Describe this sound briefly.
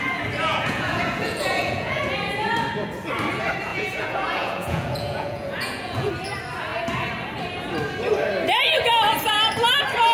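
A basketball bouncing on a hardwood gym floor during youth play, with voices calling out through the game, all echoing in a large gym.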